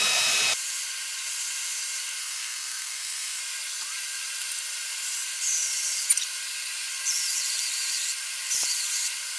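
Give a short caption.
Cordless drill spinning up and drilling into a small metal tab clamped in a bench vise, a steady high whine.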